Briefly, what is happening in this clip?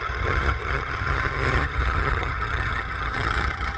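Go-kart engine running at speed on the track, its pitch drifting up and down as the kart accelerates and slows, with heavy wind rumble on the onboard microphone.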